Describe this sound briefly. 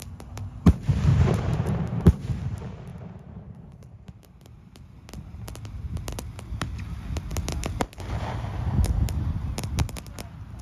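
Consumer fireworks going off: a scatter of sharp bangs and crackling pops at irregular intervals.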